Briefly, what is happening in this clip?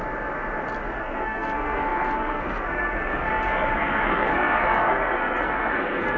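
Jet engines of a large fixed-wing aircraft.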